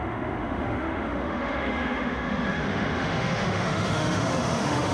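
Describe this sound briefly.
Twin-engine jet airliner on landing approach flying low overhead, its engines a steady roar that grows louder as it closes in, with a whining tone sliding slowly down in pitch as it passes.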